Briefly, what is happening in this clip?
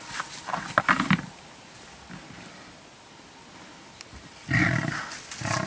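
Two African buffalo bulls fighting, with deep animal calls.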